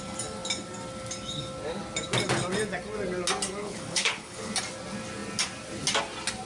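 Two metal spatulas scraping and clicking against a flat-top griddle, with irregular sharp taps, as eggs fry and sizzle underneath.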